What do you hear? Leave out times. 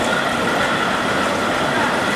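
A Bangladesh Railway diesel locomotive and its passenger coaches rolling slowly into a station, the engine running and the wheels rumbling on the rails. A steady high squeal runs under it, and the sound grows a little louder as the coaches pass.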